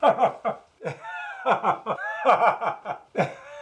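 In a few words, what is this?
laughter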